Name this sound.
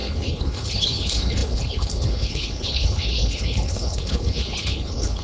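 rooster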